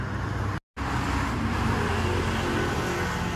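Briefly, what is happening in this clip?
A motor vehicle engine running, its pitch rising and falling as it revs.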